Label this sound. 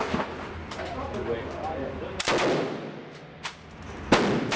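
machine gun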